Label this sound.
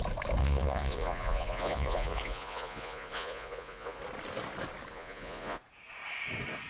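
pouring water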